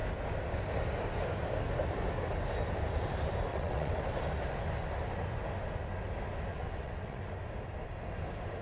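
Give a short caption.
Freight cars rolling past.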